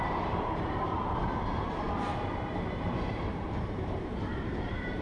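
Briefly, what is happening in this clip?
Steady rumbling background noise filling an enclosed racquetball court, with a few faint knocks.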